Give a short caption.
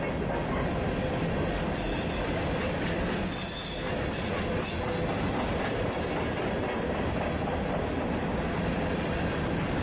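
Empty steel coal hopper cars of a freight train rolling past at speed: a steady clatter of wheels over the rails and rattling car bodies, with a thin, steady squeal from the wheels.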